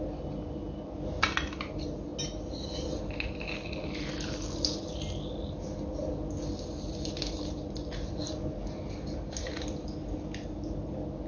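Lemon half pressed in a hinged stainless-steel hand-held lemon squeezer: faint scattered metal clicks and clinks as the handles are worked, with squishing and juice dripping into a cup.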